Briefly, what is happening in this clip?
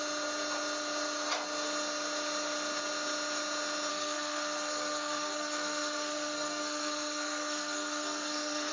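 Hydraulic power unit of an Acculoader container loader running with a steady mechanical whine.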